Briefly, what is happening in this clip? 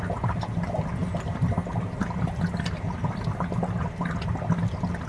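Moving water bubbling and gurgling steadily, with many small crackles and a faint steady high tone underneath.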